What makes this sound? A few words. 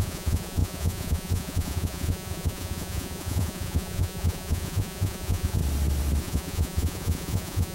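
electrical hum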